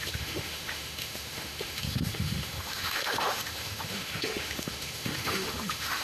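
Muddy shallow water splashing and sloshing as hands grope through the mud for fish, with irregular low thuds and a louder splash about two seconds in.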